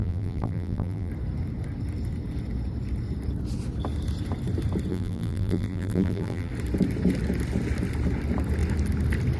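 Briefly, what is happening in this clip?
Soft clicks and knocks from a baitcasting reel and rod being handled in a kayak, over a steady low rumble.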